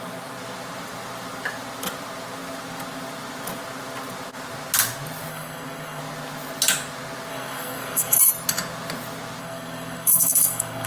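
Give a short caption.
Hand tools clinking and clanking against steel while working on a truck's front air-brake slack adjuster: several separate sharp metallic knocks, over a steady low hum.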